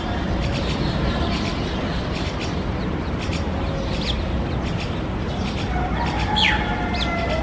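Birds chirping: scattered short calls and whistles, with a sharp falling note near the end, over a steady low background rumble.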